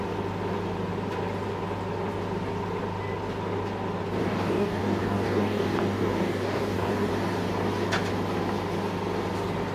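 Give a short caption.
Electric udon noodle-cutting machine running with a steady hum as a sheet of udon dough is fed through its rollers and cutter.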